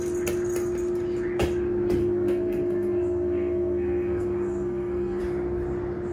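A steady hum, one low tone held throughout, with a few light clicks and knocks about a half and one and a half seconds in.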